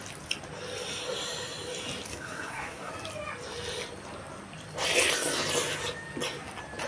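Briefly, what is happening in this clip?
A bare hand kneading and mixing rice with broth on a banana leaf: wet squishing and sticky clicks, in several bursts.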